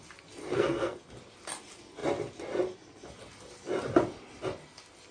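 A hand kneading moist precooked white corn flour dough in a ceramic bowl: a handful of short rubbing, squishing strokes at irregular intervals, roughly one a second.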